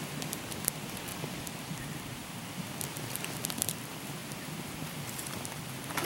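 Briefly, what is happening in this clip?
A small tinder fire of fluffed jute twine and lichen crackling, with scattered sharp pops in clusters.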